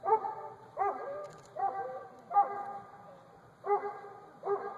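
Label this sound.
dog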